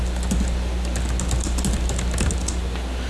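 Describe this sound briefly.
Typing on a computer keyboard.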